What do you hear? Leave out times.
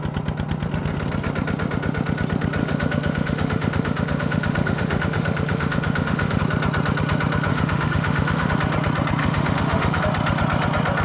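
Kubota RT140 two-wheel walking tractor's single-cylinder diesel engine running steadily under load with a fast, even chugging beat as it pulls a disc plough through flooded mud.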